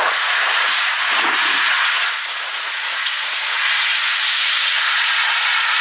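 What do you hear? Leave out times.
The Rolls-Royce Trent 700 jet engines of a Lufthansa Airbus A330-300 running loud as it rolls out along the runway just after touchdown, the noise building.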